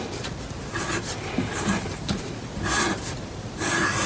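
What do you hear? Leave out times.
Pencil drawing on a sheet of paper: faint, irregular scratching strokes, some short and some longer, with brief pauses between them.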